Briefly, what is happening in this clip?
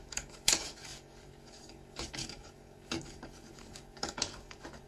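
Plastic wrestling action figures being handled and posed: scattered irregular clicks, taps and knocks of plastic.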